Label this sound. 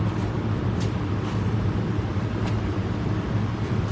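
welder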